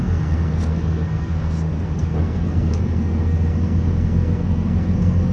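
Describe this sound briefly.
Alexander Dennis Enviro400 double-decker bus's diesel engine, heard from inside the lower deck as the bus drives.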